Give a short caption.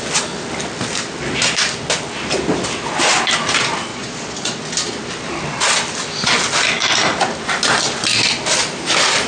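Irregular clicks, taps and knocks of a person moving about and handling wiring parts and tools.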